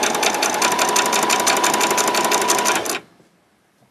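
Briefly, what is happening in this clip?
Electric domestic sewing machine stitching a seam.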